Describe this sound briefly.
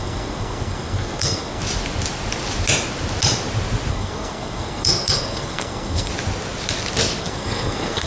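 Irregular small, sharp clicks and rustles of stiff electrical wires and a plastic twist-on wire nut being handled and twisted onto the neutral wires.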